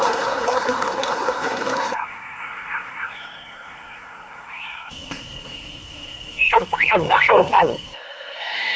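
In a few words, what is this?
sheep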